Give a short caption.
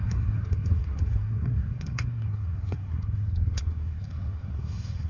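Turbocharged Honda J30A1 3.0-litre V6 heard from inside the Accord's cabin while driving.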